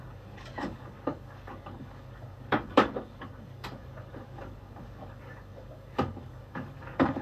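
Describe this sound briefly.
Scattered clicks and knocks of things being handled in a kitchen.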